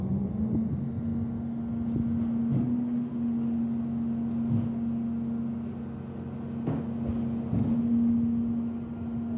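Freightliner M2 trash truck's engine speeding up to a steady fast idle, with a few scattered metallic clanks. The engine drops back near the end. The raised engine speed is the throttle-up that drives the McNeilus packer's hydraulics.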